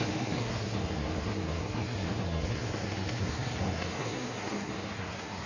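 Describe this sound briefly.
Steady outdoor noise of wind on the microphone and ocean surf: an even hiss that swells and eases slowly.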